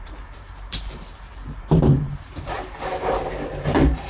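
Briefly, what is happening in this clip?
Hands handling a cardboard trading-card box and its contents: scattered sharp taps and clicks of cardboard and plastic, with two short stretches of paper rustling.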